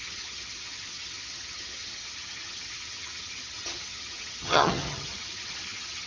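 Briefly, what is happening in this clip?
Chicken livers frying in hot grease in a skillet, a steady sizzle.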